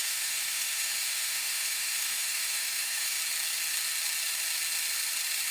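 Small gear motor of a 3D printing pen whirring steadily as it feeds ABS filament out through the heated nozzle.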